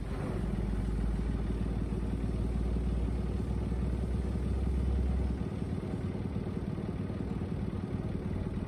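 Kubota M1-55 tractor's three-cylinder diesel engine catching just after the start and running. A deep low drone underneath fades out about five and a half seconds in, leaving a steady idle.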